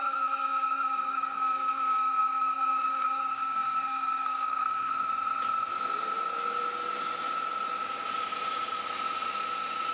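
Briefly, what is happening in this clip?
Milling machine running with a steady high whine as an end mill cuts a slot in a metal block.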